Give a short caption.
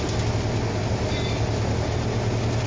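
Fishing boat's engine running steadily with a deep, even hum.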